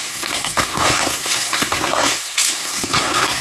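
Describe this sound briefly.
Hands scraping and scooping wet sand and stones in a shallow muddy streambed, with irregular scrapes, knocks and small splashes.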